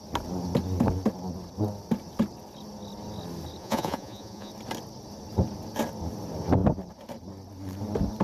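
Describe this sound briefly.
Asian giant hornets buzzing inside a container as they are caught and put into it, with many sharp clicks and taps through a steady low buzz.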